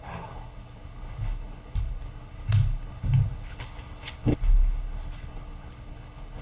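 Soft clicks and taps of trading cards and a clear plastic card holder being handled and set down on a table, a handful of separate clicks with the sharpest about two and a half seconds in, over a faint steady hum.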